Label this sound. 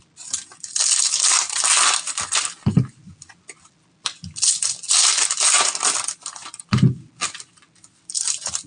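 foil wrapper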